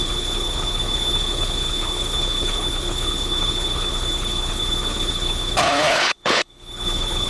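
Extra 300L aerobatic plane's engine and propeller droning steadily in the cockpit in cruise, with a thin steady high-pitched whine over it. About six seconds in there is a short loud burst, then the sound drops out for about half a second and comes back.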